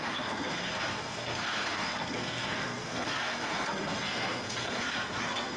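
CNC servo-driven bottle screen printing machine running, its mechanisms cycling with a rhythmic mechanical noise that repeats about twice a second.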